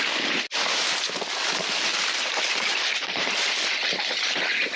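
Loud, continuous rustling and swishing of grass and flax leaves brushing against the camera as someone pushes through dense scrub, briefly cut off about half a second in.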